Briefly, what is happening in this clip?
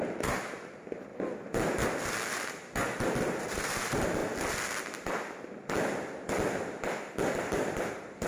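Aerial fireworks going off in a continuous barrage of bangs and crackling, one burst close on another with no pause.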